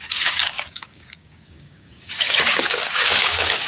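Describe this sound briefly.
Dry leaf litter crackling and soil scraping as gloved hands dig a wild mushroom out of the forest floor, in several bursts with short quiet gaps.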